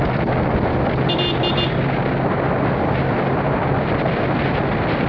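Motor vehicle on the move along a paved road: a steady engine hum under dense road and wind noise, with two short horn beeps about a second in.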